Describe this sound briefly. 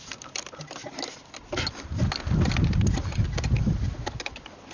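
Hands refitting a motorcycle carburettor and its fittings: scattered small clicks, taps and rattles of metal parts.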